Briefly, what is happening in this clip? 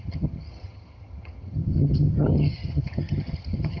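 Irregular knocks and thuds of metal elbow crutches and feet on artificial turf, with sharp thumps of a football being kicked.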